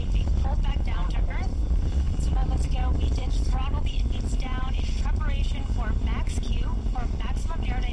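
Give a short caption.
Falcon 9 first-stage rocket engines heard from a distance during ascent.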